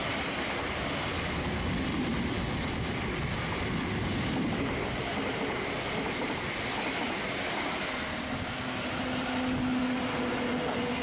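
Thameslink Class 700 electric multiple unit passing close by at speed: a steady loud rush of wheels on rail. A faint high steady tone runs through it, and lower steady tones join about eight and a half seconds in.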